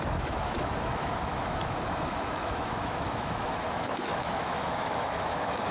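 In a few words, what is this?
electric scooter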